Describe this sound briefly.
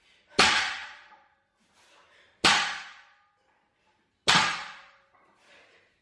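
A 200 lb barbell loaded with iron plates is set down on a rubber gym floor at each deadlift rep.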